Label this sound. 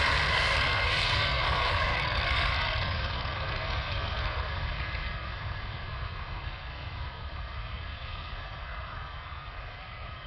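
jet engine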